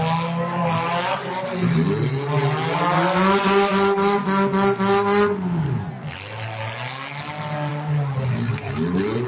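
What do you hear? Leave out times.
Demolition derby compact cars' engines revving hard, their pitch sweeping up and down again and again.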